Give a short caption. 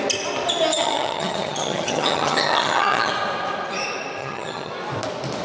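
A handball bouncing on a wooden sports-hall floor during play, with players shouting, all echoing in a large hall.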